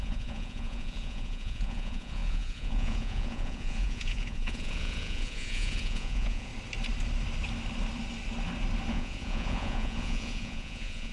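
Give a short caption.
Quad bike (ATV) engine running.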